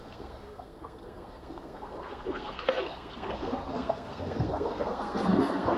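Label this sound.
sea waves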